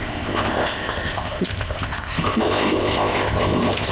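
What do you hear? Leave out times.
Shallow creek water trickling and gurgling over rocks.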